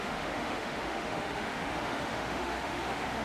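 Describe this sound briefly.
Small sea waves breaking and washing in over shallow sand: a steady rush of surf.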